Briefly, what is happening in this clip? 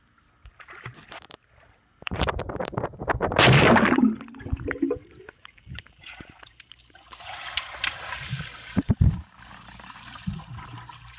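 Pool water splashing and sloshing around a camera held at the surface, with a brief quiet gap and two louder surging bursts.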